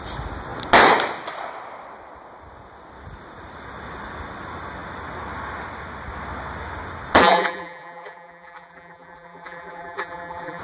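Two shots from a Hi-Point .40 S&W carbine, about six seconds apart, each a sharp crack with a short echo.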